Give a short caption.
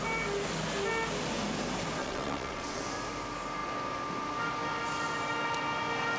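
Trolleybuses rolling past with horns sounding long, steady tones.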